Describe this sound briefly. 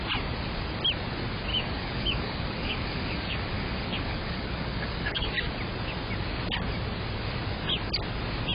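American robins at the nest giving scattered short, high, downward-sliding chirps over a faint hiss.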